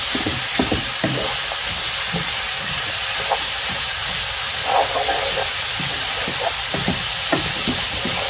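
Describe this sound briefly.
Shredded vegetables sizzling as they stir-fry in a hot cast-iron pan, with a wooden spatula knocking and scraping against the pan as they are turned.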